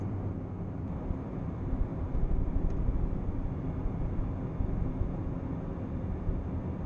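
Cockpit noise of a Gulfstream G-IV on final approach: a steady rush of airflow and twin turbofan engine noise. The low rumble swells and fluctuates for a stretch from about two seconds in until about five seconds in.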